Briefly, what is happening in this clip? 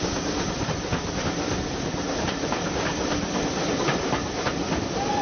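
Steam train heard from an open carriage window behind two BR Standard Class 9F 2-10-0 steam locomotives: steady running noise of the wheels on the rails.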